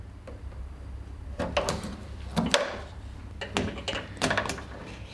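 Several short plastic clicks and rubbing knocks as the number-plate-light wiring's small plastic retaining clip is pulled out of the boot hinge and the cable and connector are handled, over a low steady rumble.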